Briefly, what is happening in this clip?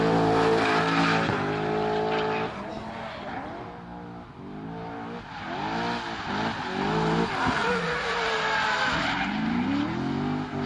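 Drift cars' engines revving hard, the pitch sweeping up and down again and again through long slides, with tyres squealing and skidding.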